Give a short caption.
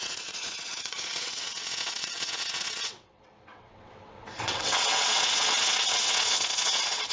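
MIG welder arc burning on a steel plate weld, running steadily in three runs.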